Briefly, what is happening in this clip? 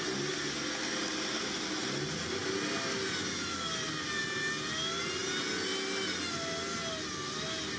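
Off-road vehicle engines revving up and down again and again under load, pulling a stuck four-tonne off-roader out of a flooded bog.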